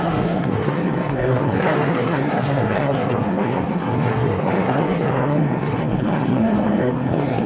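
Steady, noisy roar of a nuclear test blast wave and its dust-laden wind, on an old newsreel soundtrack with the top end cut off.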